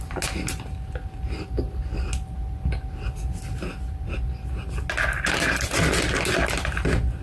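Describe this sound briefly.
Close-up crinkling and tearing of a thin food-packaging wrapper, in two spells of crackly rustling.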